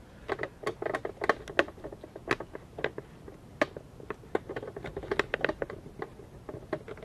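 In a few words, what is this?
handling noise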